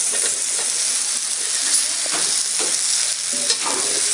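Diced raw potatoes sizzling as they hit hot oil and masala in an aluminium kadhai, with a slotted metal spatula scraping and stirring against the pan.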